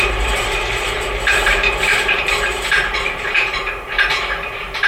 guide wires of the small pedestrian suspension bridge near the park
Calgary, AB, Canada